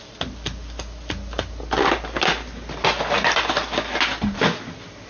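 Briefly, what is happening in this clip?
Hands opening a 2019 Panini Prizm Draft Picks baseball card box: plastic shrink wrap crinkling and tearing, foil card packs rustling, and cardboard boxes tapping and sliding on the table, in irregular bursts.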